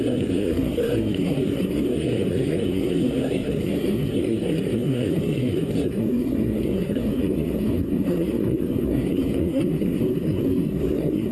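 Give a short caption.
Footplate noise of LNER K4 three-cylinder 2-6-0 steam locomotive No. 61994 working uphill: a loud, steady rumble of the engine and running gear.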